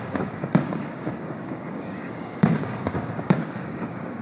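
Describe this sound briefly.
Aerial fireworks shells bursting in a steady series of sharp bangs.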